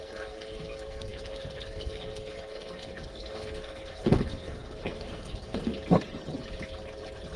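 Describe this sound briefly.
Boat livewell pump running with a steady two-tone hum and water circulating.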